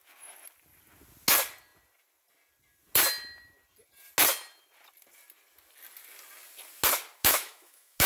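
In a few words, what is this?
handgun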